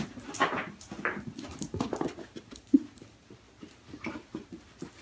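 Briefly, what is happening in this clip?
Basset hound making short play vocalizations in a quick string of bursts.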